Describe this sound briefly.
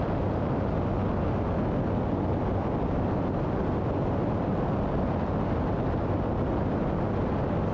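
Light propeller aircraft in flight: engine and propeller running steadily, mixed with a heavy rush of air over the airframe, at an even level throughout.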